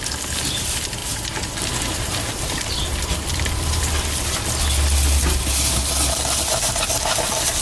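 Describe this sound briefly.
Four-week-old ferret kits chewing and tearing at a dead rabbit: many small mouths make a constant dense crackling, with a few sharp clicks along the way.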